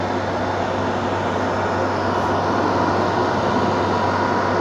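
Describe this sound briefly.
Milk chiller's refrigeration compressor running steadily, a constant low hum under an even rushing noise, while the unit is being charged with refrigerant gas.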